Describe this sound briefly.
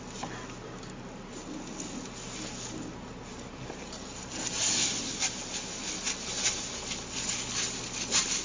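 Dry fallen leaves rustling and crackling under brown bears' paws as they scuffle and root through the leaf litter, in irregular bursts.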